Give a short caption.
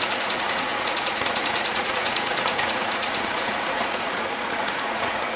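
Air-charged alpha-configuration Stirling engine, built on a Chrysler RV2 car air-conditioning compressor and heated by a propane burner, running unloaded with a fast, steady mechanical clatter.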